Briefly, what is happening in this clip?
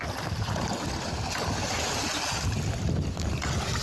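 Wind buffeting the microphone over sea water sloshing and splashing against the side of a small fishing boat.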